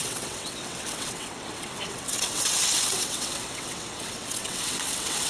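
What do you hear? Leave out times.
African elephant feeding at close range: rustling and crackling of grass and twigs as it pulls and chews vegetation.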